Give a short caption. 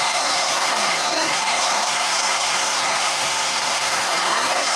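Handheld Revlon hair dryer switching on and running steadily, a constant rush of blown air with a thin steady whine.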